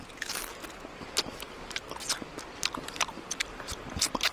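A man biting and chewing grilled fish close to the microphone: irregular crisp clicks and smacks of mouth and lips.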